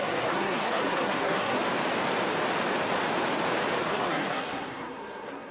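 Fast-flowing river water rushing, a steady wash of noise that builds a little early on and fades away over the last second or so.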